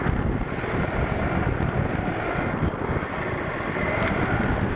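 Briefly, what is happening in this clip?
Onboard sound of a 1/10-scale electric short course truck racing on tarmac. Its motor and drivetrain whine rises in pitch again and again as it accelerates, over a steady rush of wind and tyre noise.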